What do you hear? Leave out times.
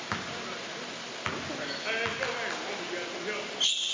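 A basketball bouncing on a hardwood gym floor, irregular sharp strikes among players' footsteps, with indistinct voices carrying in a large, echoing gym.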